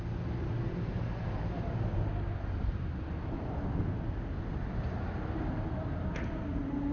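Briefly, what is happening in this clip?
Busy city-street traffic heard from a bicycle.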